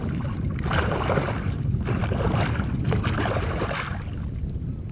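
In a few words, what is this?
fish splashing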